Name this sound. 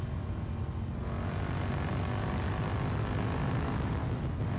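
motorcycle engine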